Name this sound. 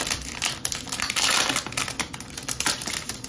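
card pack wrapper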